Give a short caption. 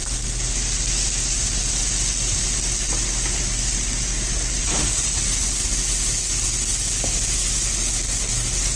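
Belgian waffle batter sizzling as it fills the hot grid cavities of a preheated Gold Medal 5044 waffle dog baker: a steady hiss with a low electrical hum underneath.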